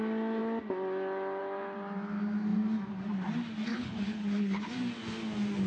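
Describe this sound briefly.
Škoda Fabia R2 rally car's four-cylinder engine at full throttle, its pitch climbing and dropping back again and again as it changes up through the gears.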